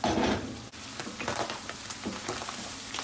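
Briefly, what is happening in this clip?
Sliced button mushrooms sizzling steadily in butter and white wine in a non-stick frying pan as the wine reduces. A wooden spatula stirs and scrapes the pan bottom.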